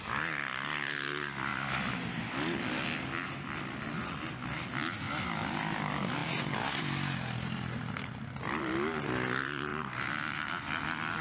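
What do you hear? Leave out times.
Motocross dirt bike engines revving hard as the bikes race around the track, the pitch climbing and dropping over and over with throttle and gear changes.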